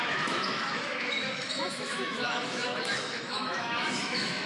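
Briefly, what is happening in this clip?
Echoing ambience of a large indoor training hall: indistinct voices and occasional ball thuds.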